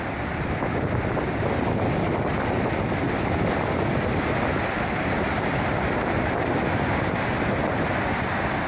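Ocean surf breaking and foamy wash running up a sand beach. The rush grows louder about half a second in, stays loud through the middle and eases off near the end.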